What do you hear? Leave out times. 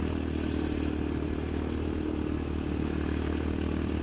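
Yamaha Raptor 700 ATV's single-cylinder four-stroke engine running under way on a trail, its note shifting in pitch a few times as the throttle changes.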